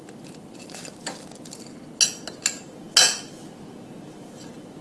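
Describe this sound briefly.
Scattered light taps and clinks of a utensil against a dish.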